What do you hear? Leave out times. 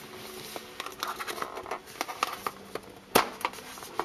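Rustling and scattered clicks of a metal tin of colored pencils being handled on a desk.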